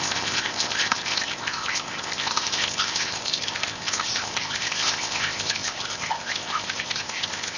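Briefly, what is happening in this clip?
Garden fountain water trickling and splashing steadily into a porcelain bird-bath bowl, recirculated by a pump.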